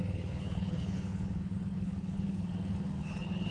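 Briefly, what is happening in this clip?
Road traffic: pickups and large motorhomes towing horse trailers drive past, engines running and tyres on the pavement.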